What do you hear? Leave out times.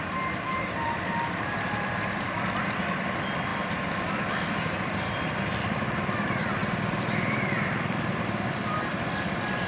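Scania heavy truck's diesel engine running at low speed as the truck creeps forward, slowly growing louder, with short high-pitched tones sounding on and off above it.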